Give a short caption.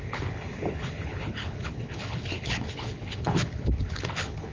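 F1 Cockapoo puppies playing on a hardwood floor: small puppy vocal sounds among scattered clicks and scuffles of paws and toys.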